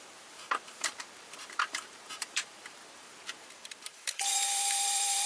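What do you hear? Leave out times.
Metal lathe running with a steady high whine while a small shaft is polished in the chuck.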